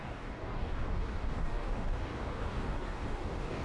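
Steady rumble of wind and sea surf, with a few faint short calls from a seabird colony.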